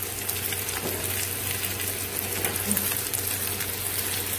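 Egg and vegetable omelette sizzling in hot oil in a pan, a steady frying hiss.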